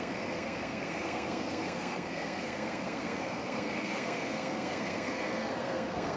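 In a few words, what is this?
gas torch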